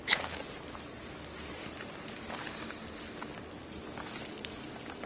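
A ferro rod struck once, a sharp scrape about a third of a second in, throwing sparks onto birch bark tinder; the bark catches and burns with faint, scattered crackles.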